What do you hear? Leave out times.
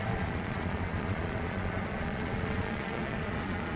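DJI Phantom 2 quadcopter's electric motors and propellers whining steadily, heard close up from the camera mounted on the drone, the pitch of the hum wavering slightly now and then.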